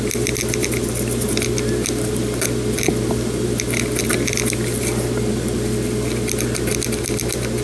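Ballpoint pen scratching faintly on paper in short, scattered strokes, over a steady low hum.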